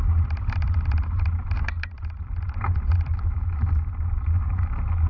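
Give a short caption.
Ride noise on a mountain bike's action-camera microphone: a steady low rumble from wind and the rolling bike, with scattered clicks and rattles as the tyres run over gravel and leaf-covered paths.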